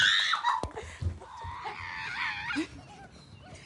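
Children shrieking and laughing in high-pitched excited bursts, loudest at the start, with a dull knock a little under a second in.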